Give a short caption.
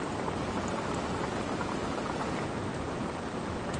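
Steady hiss and faint crackle of a log fire burning in a fire stand under a simmering, steaming pot.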